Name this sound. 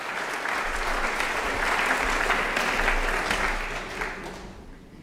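applause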